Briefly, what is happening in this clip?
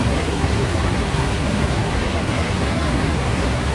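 Steady rushing of a fast-flowing river through a stone gorge: an even wash of water noise, strongest in the low end.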